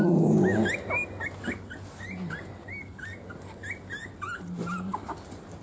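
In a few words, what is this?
puppy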